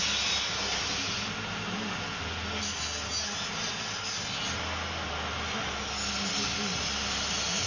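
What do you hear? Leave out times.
Rotary dryer running on test: the steel drum turning on its frame, driven by an electric motor.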